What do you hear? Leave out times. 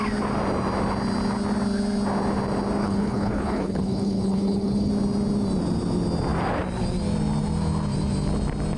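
TBS Discovery clone quadcopter's motors and propellers running with a steady hum, as heard from the camera mounted on it. The pitch wavers now and then as the throttle changes, and swells of rushing noise come and go over it.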